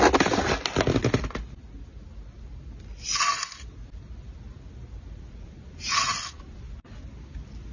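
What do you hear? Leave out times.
Dry, twisted black tea leaves tipped from a wooden tea scoop onto a porcelain plate: a few light taps.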